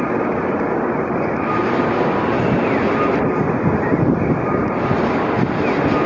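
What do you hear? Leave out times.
Continuous urban background noise with no clear single source: a steady rumble and hiss.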